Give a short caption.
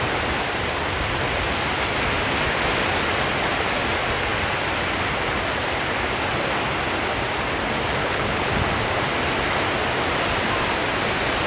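Sea surf: a steady rushing wash of water that rises and falls slightly.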